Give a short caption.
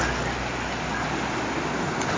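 Ocean surf washing onto a beach.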